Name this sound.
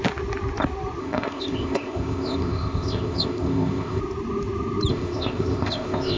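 bird chirp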